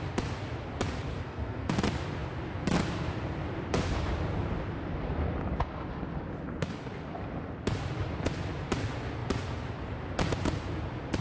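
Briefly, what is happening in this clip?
Daytime fireworks bursting in the sky: an irregular string of sharp bangs, at times several close together, over a continuous low rumble of overlapping reports.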